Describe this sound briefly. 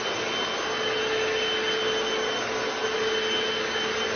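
Hoover FloorMate wet hard-floor cleaner running steadily with a steady motor whine as it is pushed over a wood floor.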